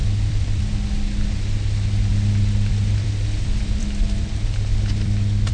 early autumn Sunday moning, hoping for gentle sounds of wind at my favourite place. But a marathon is going on nearby, helicopters flying around. However, when they move away, it creates heavy resonant pattern at low frequencies. Wind, leaves, crows, churchbells. Recording amplified.
(SD702, MKH8020)
Berlin, Germany, 25 September 2016, 10:30